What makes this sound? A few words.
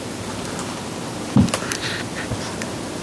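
knock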